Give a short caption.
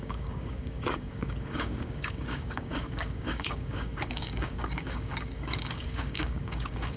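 Close-up chewing of a mouthful of crunchy Fruity Pebbles cereal in milk.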